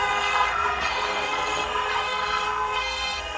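Several car horns sounding at once in a long, steady, overlapping blare: celebratory honking at New Year fireworks.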